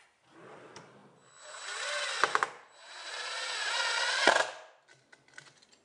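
A plywood drawer rolling on full-extension ball-bearing drawer slides, twice: each run is a whirring rumble of about a second that ends in a sharp knock as the drawer hits the end of its travel. A couple of light clicks come first.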